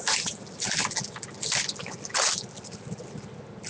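A Blu-ray case and its packaging being handled and opened: about five short, irregular rustling bursts of plastic and cardboard.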